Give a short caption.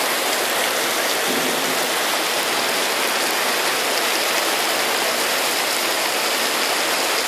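Heavy rain pouring down in a steady, dense hiss from a nighttime thunderstorm downpour.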